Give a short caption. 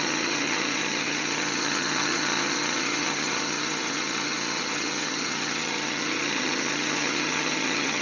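Gas-engine Craftsman pressure washer running steadily, its small pull-start engine droning under the hiss of the high-pressure water jet spraying onto a steel snowplow blade.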